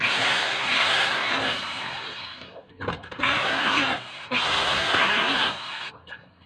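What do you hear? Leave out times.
Corded electric drill boring into galvanized steel wall-framing track.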